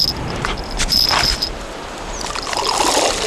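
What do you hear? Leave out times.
An insect, cricket-like, giving short high chirps again and again over a low wind rumble, with a few sharp clicks.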